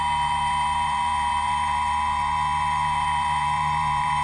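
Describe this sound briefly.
Steady high-pitched whine of a radio-controlled aircraft's electric motor and propeller in flight, recorded by the camera on board, holding one pitch throughout.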